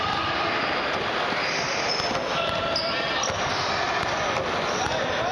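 Basketball game in a gym: the ball bouncing, several short, high sneaker squeaks on the hardwood floor, and indistinct players' voices over a steady din.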